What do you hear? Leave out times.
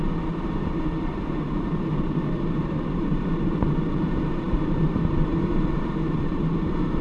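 Steady rush of airflow over a glider's canopy in flight, heard from inside the cockpit.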